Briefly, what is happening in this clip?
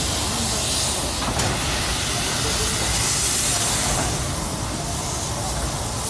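JNR 8620-class steam locomotive hissing steam.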